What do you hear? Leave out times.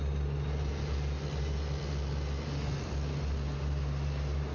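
Stadler diesel railcar crossing a level crossing: a steady low engine hum.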